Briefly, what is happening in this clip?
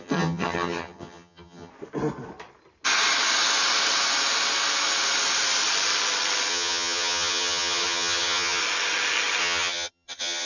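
Angle grinder with an abrasive cut-off disc cutting through a steel I-beam: a loud, steady, harsh grinding hiss over the motor's whine, whose pitch wavers slightly under load.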